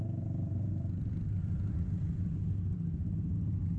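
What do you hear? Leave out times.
Road traffic at a level crossing: motorcycles and cars running past, with a steady engine drone.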